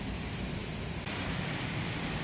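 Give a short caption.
Waterfall, water pouring down a rock cliff into a pool, heard as a loud, steady rush. Its tone changes abruptly a few times where separate recordings are cut together.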